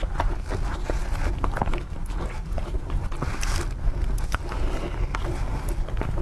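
Close-miked eating sounds: wet chewing with many small mouth clicks and crackles as soft chestnut-cream sponge cake is bitten and chewed, picked up by lapel microphones worn close to the mouth.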